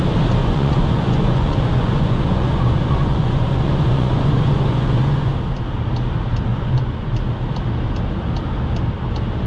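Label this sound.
car interior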